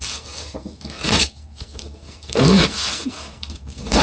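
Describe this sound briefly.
Packing tape on a cardboard box being slit and ripped open with a small cutter: scratchy tearing strokes in several bursts.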